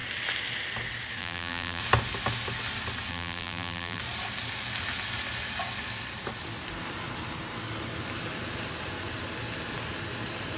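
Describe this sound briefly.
T-bone steak frying in a hot pan: a steady sizzle of fat and juices, with a few brief sharp clicks or pops scattered through.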